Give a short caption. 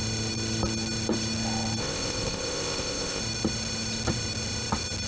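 Scattered sharp clicks and knocks of soil, stones and a small hand tool as earth is scraped and packed back into a fence post hole.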